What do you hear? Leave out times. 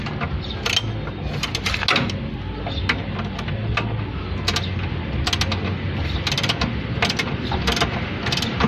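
Hand ratchet wrench clicking over and over as it works a bolt at the bottom of a car's rear shock absorber, loosening it for removal.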